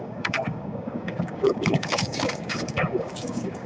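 A sealed trading card box being unwrapped and handled: irregular sharp crackles and clicks of plastic wrap and cardboard, thickest about two seconds in.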